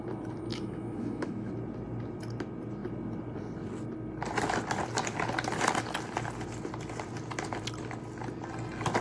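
Pistachios being cracked open by hand and eaten: a dense spell of shell crackling and crunching about four and a half seconds in, lasting a couple of seconds, then a few scattered clicks near the end.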